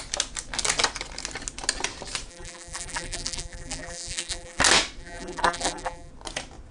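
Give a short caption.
Clear adhesive tape being pressed, smoothed and peeled against plastic battery cases, giving irregular crinkling and tearing sounds.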